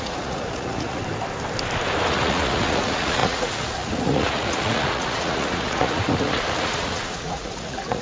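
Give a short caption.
Loud rushing water noise with a few short high chirps.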